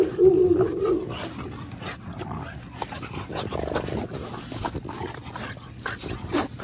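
A French Bulldog gives a wavering, whiny vocal sound lasting about a second near the start. After that come scattered small clicks and rustling as the puppies jostle and mouth at a hand petting them.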